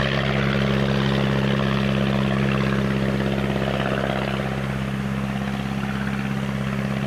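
Continental A-65 air-cooled flat-four engine and propeller of a light homebuilt airplane in flight, a steady drone that fades slowly as the plane draws away.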